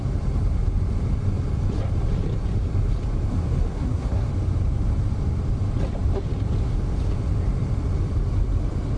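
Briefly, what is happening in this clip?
Steady low rumble of a car driving on a snow-covered road, engine and tyre noise heard from inside the cabin.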